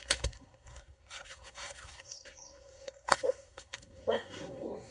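A large knife chopping into the top of a pared tender green coconut to cut it open: a sharp strike shortly after the start, then two more strikes about a second apart later on, with smaller knocks between.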